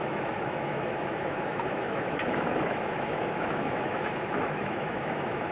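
Steady rushing background noise, with a few faint, short clicks from hands working plant pieces over stainless steel bowls.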